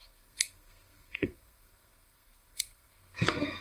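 A few faint, sharp clicks spaced about a second apart, then a man's voice begins near the end.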